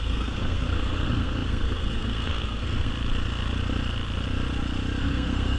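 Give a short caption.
Tao Tao TBR7 single-cylinder dual-sport motorcycle heard from the rider's seat on a dirt trail.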